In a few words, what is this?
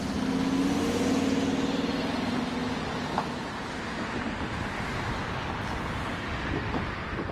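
locomotive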